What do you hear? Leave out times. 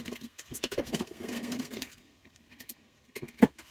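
Clicks, taps and scrapes of work on a metal airsoft gearbox: a Torx screwdriver backing out the shell screws, and small screws and tools being handled and set down, broken by several short silences.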